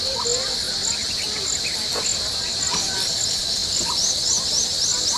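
A steady, high-pitched chorus of insects, with a pulsing note above the drone and a quick run of faint chirps near the end.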